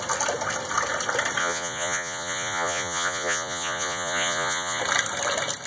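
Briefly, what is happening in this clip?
Water dropping out of a concrete storm drain and splashing into the water below: a steady rushing splash.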